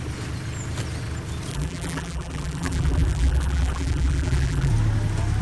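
Gloved hands working loose soil around a sweet potato slip in a hole in black plastic mulch: faint rustles and light crackles. Under them runs a low steady rumble that grows louder about two and a half seconds in.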